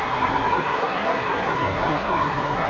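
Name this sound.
helicopter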